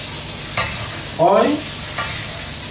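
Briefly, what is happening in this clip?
Blended chili-onion sambal paste sizzling in oil in a wok on a gas flame, stirred with a spatula.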